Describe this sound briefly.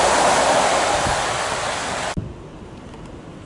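DAF XF tractor-trailer driving past close by, with engine and tyre noise that fades as it pulls away.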